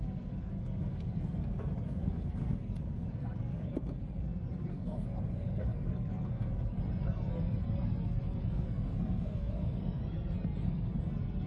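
Steady low engine rumble heard from inside a car on a ferry's enclosed car deck, the ship's engines and idling vehicles blending into one drone, with a single sharp click about three and a half seconds in.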